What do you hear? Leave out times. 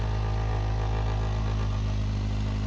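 2008 Kawasaki Z1000's inline-four engine, breathing through an SP Engineering aftermarket exhaust, idling steadily.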